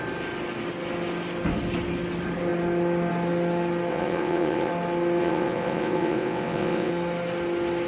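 Hydraulic metal baler running, its pump and motor giving a steady hum with a regular pulsing in it, a little under two beats a second, as the ram pushes a load of steel turnings through the chamber.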